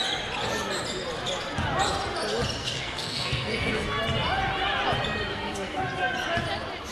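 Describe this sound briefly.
Basketball being dribbled on a hardwood gym floor under steady crowd chatter in a large gym.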